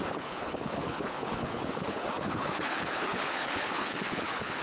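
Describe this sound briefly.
Steady rush of water: spray thrown up by a car driving through deep floodwater, and a flooded river running fast beside the road, with some wind noise on the microphone.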